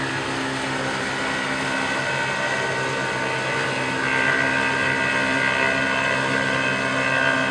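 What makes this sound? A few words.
outboard motor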